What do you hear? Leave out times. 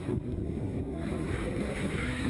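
Motorcycle riding at road speed, heard from a bike-mounted camera: heavy wind buffeting on the microphone over the steady running of the engine and tyres, easing briefly a few times.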